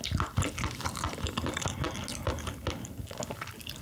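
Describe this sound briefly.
Close-miked chewing of steamed sailfin sandfish roe: a dense, rapid run of crunchy clicks and pops as the firm eggs are bitten and chewed.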